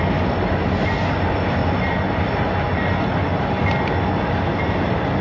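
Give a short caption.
Freight train rolling past, with the steady rumble of CN diesel-electric locomotives and the wheels of the freight cars.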